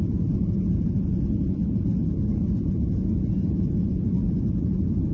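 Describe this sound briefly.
Steady low rumble inside the cabin of a Boeing 737-800 as it rolls along the ground, its CFM56 engines running at an even, low thrust with no spool-up.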